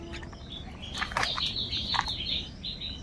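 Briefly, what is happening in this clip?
A flock of house crows at a food bowl, with wings flapping now and then among many short bird calls and chirps.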